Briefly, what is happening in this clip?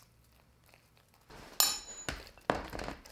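Food-preparation handling noises.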